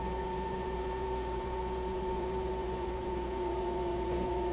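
Taiwan Railway EMU700 electric multiple unit heard from inside the car, running slowly along a station platform: a steady electric whine with two held tones over a low rumble, and a light click near the end.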